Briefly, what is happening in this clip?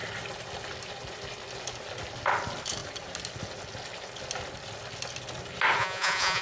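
Yogurt-and-spice masala paste sizzling steadily in a nonstick pan as it is fried down.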